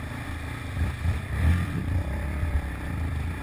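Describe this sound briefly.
Yamaha Raptor 700R quad's single-cylinder engine running hard as it ploughs through a flooded, muddy trail, with water splashing and many sharp knocks and thumps from the bike.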